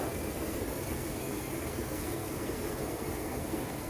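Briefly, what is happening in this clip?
Brush roller onion peeling machine running: a steady mechanical drone from its motor and spinning brush rollers, with onions tumbling and rubbing against the brushes.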